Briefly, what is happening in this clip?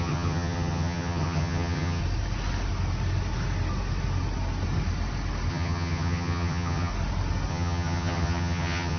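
Nova Bus LFS transit bus running steadily with a low, even drone.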